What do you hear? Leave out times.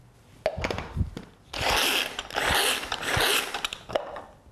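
Rösle Multicut pull-cord hand chopper being worked.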